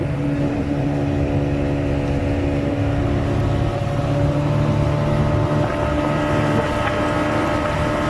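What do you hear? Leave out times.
A motorboat's engine running steadily as the wooden river boat cruises, with some wind noise on the microphone.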